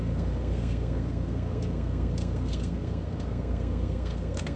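Steady low hum of a ceiling fan running, with a few faint sticky clicks from slime being pulled and stretched by hand, a little more of them near the end.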